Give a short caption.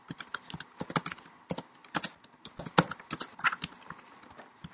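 Typing on a computer keyboard.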